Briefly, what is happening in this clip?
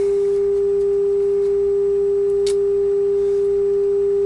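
A steady, unbroken test tone from the RCA 66X1 radio's speaker: the signal generator's modulation tone, received on the radio's 9.5 MHz shortwave band during alignment, with a faint hum beneath.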